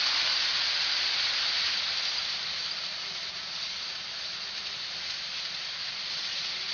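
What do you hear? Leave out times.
Model train running on the layout: a steady whirring hiss that swells, dips and swells again.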